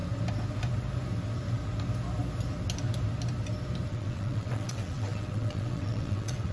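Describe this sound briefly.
Hotteok frying in shallow oil on a flat steel griddle: a steady sizzle over a low hum.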